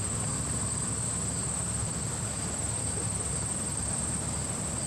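Steady high-pitched chorus of singing insects, such as crickets, holding one unbroken tone, with a faint low rumble underneath.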